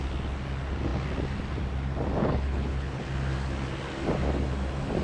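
Lockheed WP-3D Orion's four Allison T56 turboprop engines running at taxi power, a steady low propeller drone. Wind buffets the microphone in short gusts a few times.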